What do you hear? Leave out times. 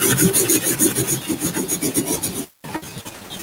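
Pencil shading on sketchbook paper.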